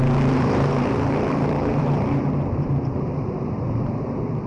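Motorcycle engines and exhausts running very loud inside a road tunnel, a steady droning note that eases slightly toward the end.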